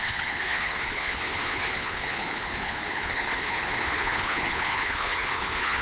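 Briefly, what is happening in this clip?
Hybrid magur catfish crowding and thrashing at the water's surface in a feeding frenzy, a loud steady churning splash of water.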